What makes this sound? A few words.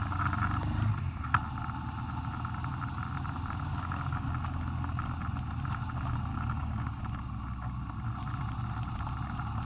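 motorcycle engine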